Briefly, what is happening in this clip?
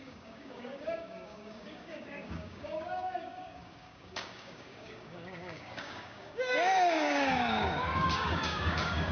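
Ball hockey play: players shouting over the knock of sticks and ball on the plastic sport-tile floor.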